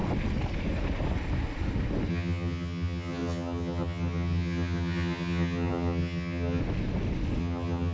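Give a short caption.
Wind buffeting the microphone of a handlebar-mounted camera during a fast mountain-bike descent on a dirt trail, a steady loud rumble with the tyres running over the dirt and a few sharp clicks and rattles from the bike.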